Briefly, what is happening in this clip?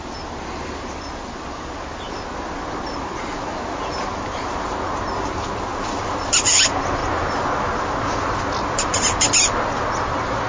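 A ferret digging in a tub of loose potting soil.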